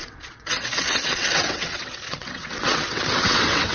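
Tissue paper and packing wrap crinkling and rustling as a handbag is unwrapped, with a short pause about half a second in.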